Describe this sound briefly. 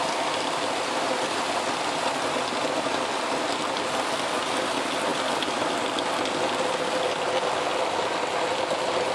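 Heavy rain pouring steadily onto a street and rooftops.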